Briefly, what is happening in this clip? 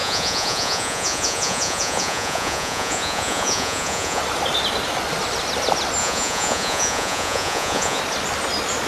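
Mountain stream rushing over rocks below a waterfall, a steady rush of water. A small bird sings short high trills over it several times.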